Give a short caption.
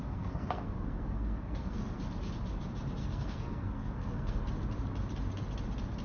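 A bristle paintbrush rubbing black acrylic paint onto canvas in stretches of strokes with short pauses, faint.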